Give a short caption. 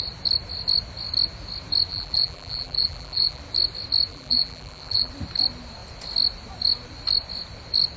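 Cricket chirping steadily.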